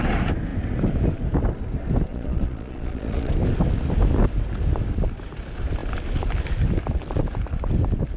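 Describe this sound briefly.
Wind buffeting the microphone over the rumble of mountain-bike tyres on a gravel dirt road, with many small knocks and rattles as the bike rides over bumps.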